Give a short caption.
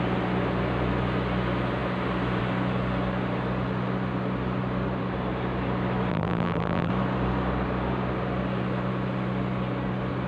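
Diesel vehicle's engine droning steadily with tyre and road noise, heard from inside the cabin while cruising at highway speed.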